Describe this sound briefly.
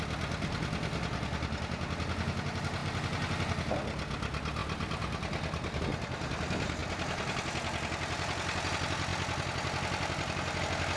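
1956 John Deere 720 LP tractor's two-cylinder engine running at a steady speed with a rhythmic exhaust beat while the tractor is driven slowly.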